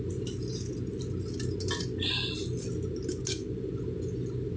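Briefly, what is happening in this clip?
Watermelon chunks being scooped into a stainless-steel mixer jar: scattered soft knocks and clinks of fruit and a plastic scoop against the steel, over a steady low hum.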